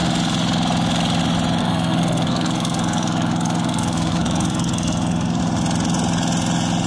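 Engine of a two-wheel hand tractor running at a steady, even speed as it works a flooded rice paddy.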